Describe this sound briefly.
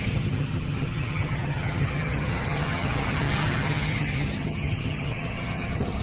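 Diesel engines of large farm tractors running as a procession drives past one after another, with tyre noise on the road and engine pitch rising and falling as each passes. The footage runs at double speed, so the engines sound faster and higher than in life.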